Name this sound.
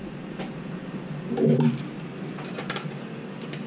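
cordless drill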